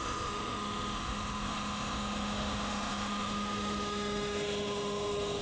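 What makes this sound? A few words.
RC helicopter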